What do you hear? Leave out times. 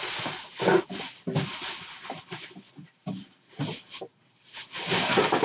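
Rustling and rubbing in irregular bursts.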